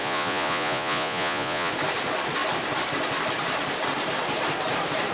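Many people banging pots and pans along an apartment street at night, the nightly noise protest against the military coup: a dense, continuous clatter of metal strikes that cuts in suddenly.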